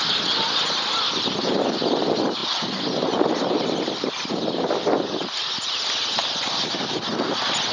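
Outdoor ambience of many small birds chirping steadily, with irregular rustling surges of noise underneath.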